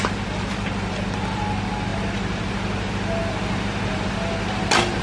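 An arrow shot from a bow: two sharp snaps close together near the end, the string's release and the arrow's impact, over a steady low engine hum.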